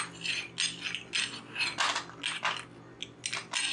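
A metal cutter scraping raw shankarpali dough squares off a wooden rolling board onto a plate, in a quick series of short scrapes and clinks.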